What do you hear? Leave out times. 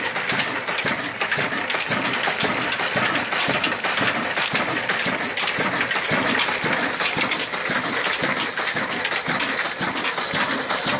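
1968 16 hp stationary 'black engine' with twin spoked flywheels running steadily, with a dense, rapid metallic clatter from its moving parts.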